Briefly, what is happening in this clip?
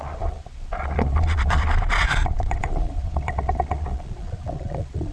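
Muffled underwater rumble picked up through a GoPro's waterproof housing.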